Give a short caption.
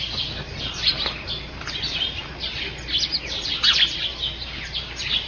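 Birds chirping.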